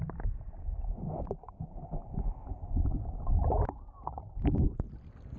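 Shallow sea surf heard from a microphone under the water: muffled sloshing and rumble with scattered bubbly gurgles. Near the end the microphone breaks the surface and open-air wind and surf hiss come back.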